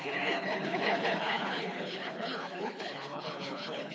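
Several people talking at once: overlapping chatter with no single voice standing out.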